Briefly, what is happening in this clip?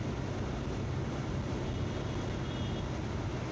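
Steady road noise inside a car's cabin while cruising at motorway speed: tyre roar and engine hum, heaviest in the low end and unchanging throughout.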